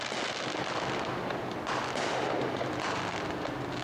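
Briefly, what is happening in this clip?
Aerial fireworks display: shells launching and bursting in quick succession, sharp bangs and crackling overlapping one another.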